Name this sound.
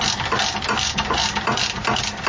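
ratchet wrench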